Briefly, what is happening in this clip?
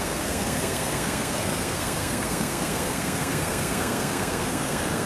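Fast mountain stream rushing over and between boulders in white-water cascades: a steady, unbroken water noise.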